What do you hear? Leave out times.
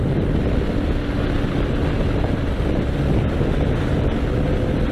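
KTM RC 390's single-cylinder engine running at cruising speed under heavy wind rush on the microphone.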